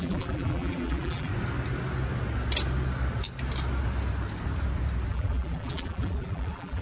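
Battered giant river prawns frying in hot oil in a pan: a light sizzle with scattered sharp pops and crackles, the loudest pop about three seconds in. A steady low rumble runs underneath.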